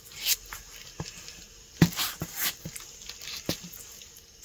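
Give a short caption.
Scattered soft taps and scuffs of rubber-soled New Balance 574 sneakers stepping on a hard floor.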